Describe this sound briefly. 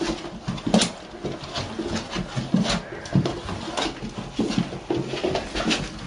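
Small dogs whimpering and yipping as they spin after their own leashes, over a run of short clicks and scuffles.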